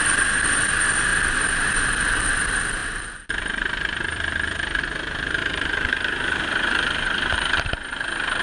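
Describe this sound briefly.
Steady mix of lifeboat engine noise, wind and the rotor and turbine noise of a Coastguard helicopter hovering low overhead.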